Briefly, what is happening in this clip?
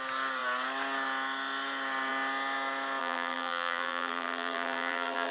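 Snowmobile engine held at high, steady revs while the sled pushes through deep powder snow, with a few brief dips in revs.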